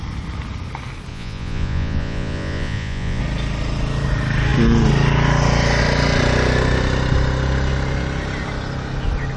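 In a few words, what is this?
vehicle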